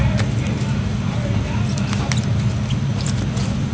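A steady low hum with a few faint, light clicks scattered through it.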